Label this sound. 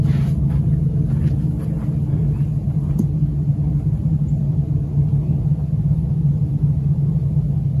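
golf club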